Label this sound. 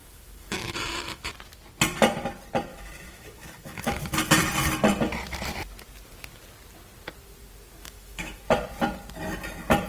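dishes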